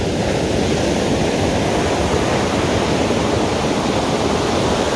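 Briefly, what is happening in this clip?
Ocean surf.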